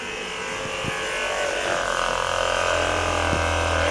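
Handheld percussion massage gun's motor running with a steady electric hum, getting louder about two seconds in. It is running weakly, which the filmer puts down to a flat battery after the charger was unplugged.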